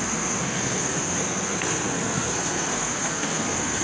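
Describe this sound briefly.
Steady high-pitched drone of insects.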